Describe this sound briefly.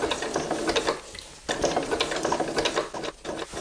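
Electric sewing machine running a close zigzag stitch.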